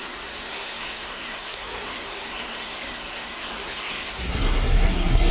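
Shower water spraying and splashing in a steady hiss. About four and a half seconds in, a louder deep rumble swells in underneath.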